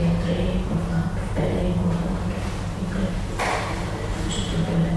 Lamač, Slovenská republika - Ladies chatting in the waiting room of the train station Bratislava-Lamač
Actually they seemed as if using the waiting room as a chat room during wintertime. One of them was treating a thin plastic bag with her hands.
Slovakia, 29 November 2012